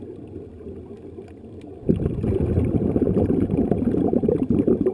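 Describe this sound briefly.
Exhaled air bubbling out of a diving regulator, heard underwater.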